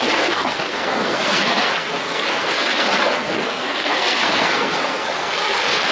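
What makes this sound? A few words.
lake waves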